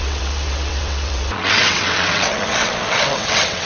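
Water-well drilling rig running: a steady, loud machine noise with a heavy low rumble for the first second and a half, then a lighter rumble, with a voice faintly under it.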